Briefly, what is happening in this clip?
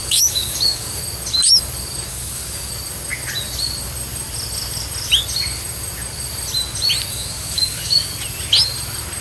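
Stripe-throated bulbul nestling begging while being fed.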